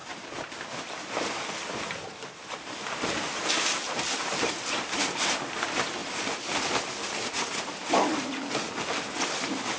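Dogs scuffling and tussling in a blanket, with steady fabric rustling and many small scrapes and knocks. There is one short falling vocal sound about seven and a half seconds in.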